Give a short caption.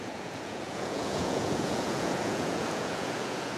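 Sea waves breaking and washing up the beach, swelling and easing in slow surges.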